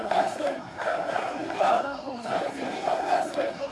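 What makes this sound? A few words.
crowd chanting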